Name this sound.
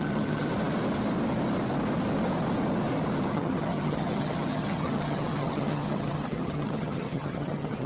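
jet airliner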